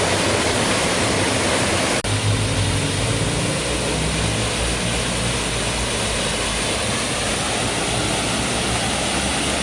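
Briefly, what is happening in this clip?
Small waterfall of three streams splashing into a shallow pool: a steady rushing of falling water.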